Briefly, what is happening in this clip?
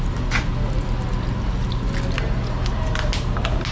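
Scattered light clicks and taps of tools and objects being handled on a worktable, over a steady low hum.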